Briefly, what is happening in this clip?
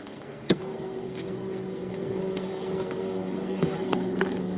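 Small brass rivet parts clicking as they are picked up and set onto leather.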